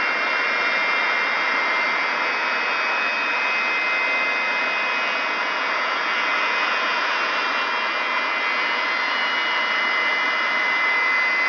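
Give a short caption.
Antonov An-225 Mriya's six Progress D-18T turbofans running at taxi power: a steady jet rush with a high whine.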